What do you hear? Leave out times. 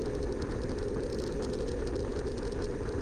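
Car driving on the road, a steady loud rumble of engine and tyre noise.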